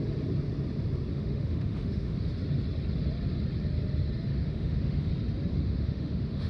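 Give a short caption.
Rollover car wash heard from inside the car: the rotating cloth brushes sweeping the bodywork and the gantry's brush motors running make a steady, dense low rumble.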